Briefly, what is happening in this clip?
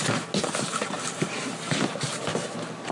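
Cardboard boxes being handled: a gift box lifted and slid out of its shipping carton.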